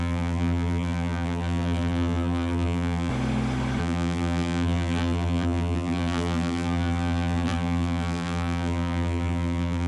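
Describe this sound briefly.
Kubota LX2610 compact tractor's three-cylinder diesel engine running steadily while the front-loader root rake grapple works a pile of brush and soil.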